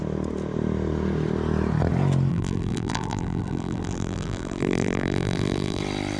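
An engine running steadily, its pitch shifting about two seconds in and again about four and a half seconds in, with a few light clicks near the start.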